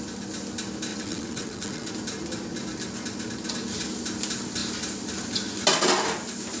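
Metal spatula scraping and clicking against a wok as rice and chopped kimchi are stir-fried over a gas flame, with light sizzling. A louder clatter comes about five and a half seconds in, over a steady low hum.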